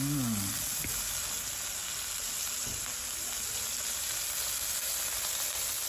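Steak frying in hot oil in a metal roasting tray on a portable butane gas stove: a steady sizzle with the odd faint pop of spitting fat.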